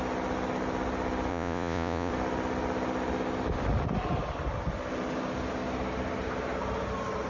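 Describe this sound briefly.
Steady electric machinery hum made of several even tones, running throughout.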